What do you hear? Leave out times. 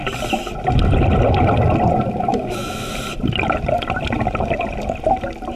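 Scuba diver breathing through a regulator underwater.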